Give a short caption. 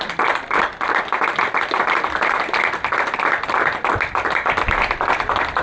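Audience applauding, a steady run of many hands clapping.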